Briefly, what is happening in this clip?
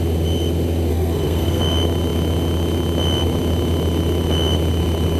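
Light aircraft's engine and propeller droning steadily, heard inside the cockpit.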